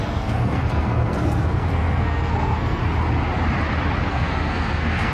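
A car moving: steady engine and road noise with a low rumble.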